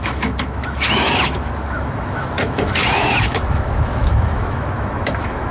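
Milwaukee Fuel cordless driver spinning screws out of a grille panel in two short bursts, about a second and about three seconds in, each a brief whine that rises and falls in pitch. A few small clicks come between the bursts.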